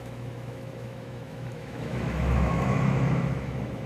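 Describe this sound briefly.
Steady low room hum.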